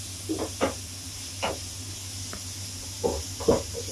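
Onion, green chilli and ginger-garlic paste sizzling in a nonstick frying pan with a steady high hiss, while a wooden spatula stirs and scrapes against the pan in several short strokes.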